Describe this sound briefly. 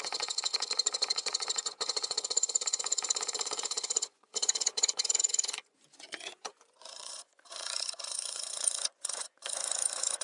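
Hand sawing of a wooden saw-handle blank.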